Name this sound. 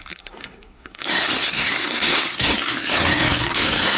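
plastic bag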